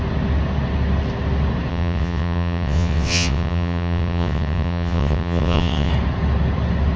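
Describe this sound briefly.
Steady low rumble with a faint constant hum, unchanging throughout.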